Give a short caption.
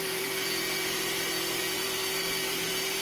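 iRobot Roomba s9 robot vacuum running on high-pile carpet: a steady, even drone from its suction motor and brushes, with a constant high whine over it.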